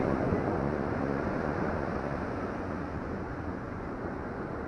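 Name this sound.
surf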